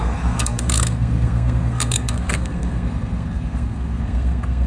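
Socket ratchet wrench clicking in two short runs of quick clicks, one under a second in and another about two seconds in, as a nut on the outboard's starter is worked.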